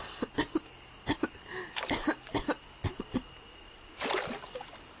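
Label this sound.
vocal croaking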